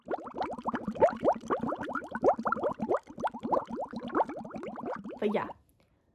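Rapid bubbling, gurgling sound made of many short rising blips a second. It keeps going without a break for over five seconds, then stops.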